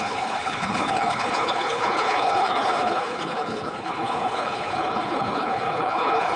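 Tamiya 1/14 Scania 770S RC truck driving, a steady mechanical hum of its electric drive motor and gearbox mixed with the simulated diesel engine sound of its MFC-03 sound unit. The motor is new and a little noisy. The sound gets louder toward the end as the truck comes nearer.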